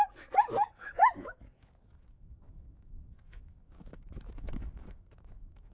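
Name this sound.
zebra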